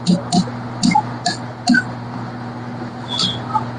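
Marker pen tapping and scraping on a writing board as words are written: a scatter of short, faint clicks, with a brief high squeak about three and a half seconds in.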